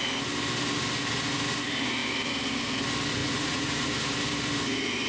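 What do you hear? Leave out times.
Belt grinder running with a steady hum as a hardened high-speed steel blade is ground on its belt at the contact wheel. A high-pitched grinding whine comes and goes as the blade is pressed on and eased off, several times.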